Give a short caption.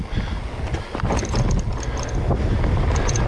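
Mountain bike descending a dirt trail: wind rushing over the microphone and a low tyre rumble, with scattered knocks and rattles as the bike goes over bumps.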